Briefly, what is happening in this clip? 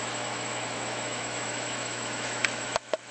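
Steady hum and rushing hiss of aquarium pumps and filtration running.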